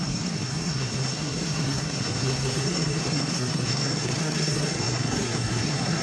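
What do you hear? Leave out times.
Steady loud outdoor background noise: a low rumble with a constant high-pitched drone above it, and a few short high chirps.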